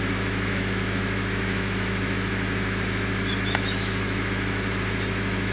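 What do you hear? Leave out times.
Road train's diesel engine idling with a steady, even low hum.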